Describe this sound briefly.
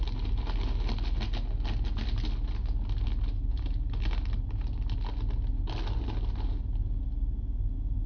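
Popcorn being eaten from a snack bag.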